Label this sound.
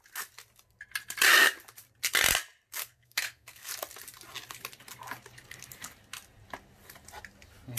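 tape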